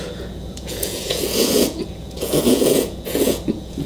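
Hot instant ramen noodles being slurped loudly from a bowl in several long, hissing pulls, the longest about a second.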